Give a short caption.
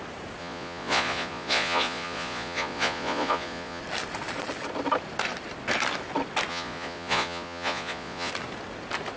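Small plastic zip-lock bags of 5 mm LEDs being handled and set down on a tabletop.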